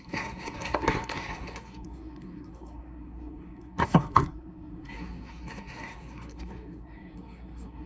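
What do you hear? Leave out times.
Close-up ASMR handling of Valentine's sweets and their packaging. A sharp tap comes first.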